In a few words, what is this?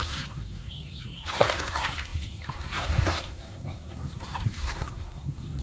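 water splashing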